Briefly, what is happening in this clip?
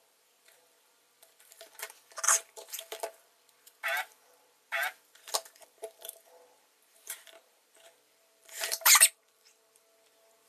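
Small hand tools (tweezers, soldering iron, pliers) clicking and clinking against the wires, switch and plastic housing of an opened epilator during soldering, in irregular bursts.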